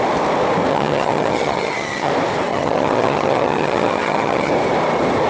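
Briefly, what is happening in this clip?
Dozens of firework rockets shooting low along a street, a dense continuous hiss of burning propellant with several short falling whistles.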